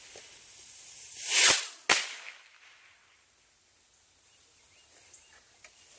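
Large Texas pop bottle rocket: the lit fuse hissing faintly, a short whoosh as the rocket lifts off a little over a second in, then one sharp pop of its report about half a second later.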